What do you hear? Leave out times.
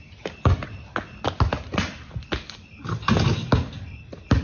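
A basketball bouncing on a concrete driveway, single sharp bounces at irregular intervals.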